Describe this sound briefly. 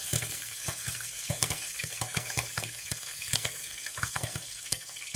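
Popcorn frying: a steady sizzling hiss with many irregular crackles and pops.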